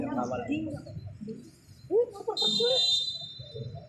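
Voices calling out across a football pitch. About two and a half seconds in comes one short, steady, shrill whistle blast, typical of a referee's whistle stopping play.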